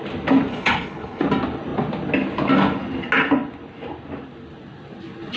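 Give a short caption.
A few sharp metal knocks and clatters, a ladle against a metal wok, over a faint steady low hum.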